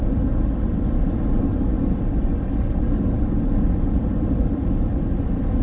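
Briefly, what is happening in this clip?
A car driving.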